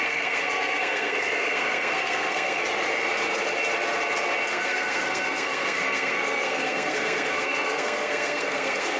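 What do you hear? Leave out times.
O gauge model freight train running steadily on three-rail track.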